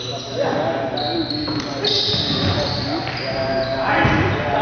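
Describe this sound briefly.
Live sound of an indoor basketball game: sneakers squeaking on a hardwood gym floor again and again, the ball bouncing, and players' voices calling out, all with the echo of a large hall.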